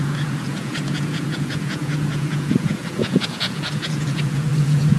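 Two-month-old Bernese Mountain Dog puppy panting, quick short breaths heard close up.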